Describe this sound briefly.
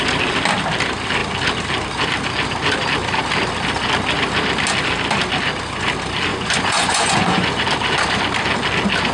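Vintage stationary hay baler working as hay is fed in: a steady mechanical clatter from the running machine.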